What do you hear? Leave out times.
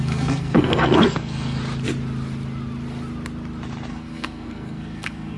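Goats grazing right at the microphone.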